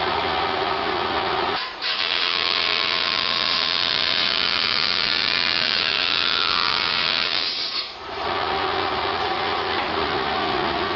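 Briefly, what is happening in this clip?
Homemade chop saw with a 3 kW (4 HP) motor and a 400 mm abrasive cutting wheel, spinning steadily with a whine.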